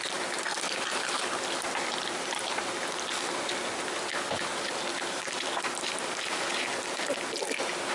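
Toothless Pomeranian gumming and chewing a piece of pizza crust: irregular wet smacks and clicks of its jaws, a few louder ones in clusters.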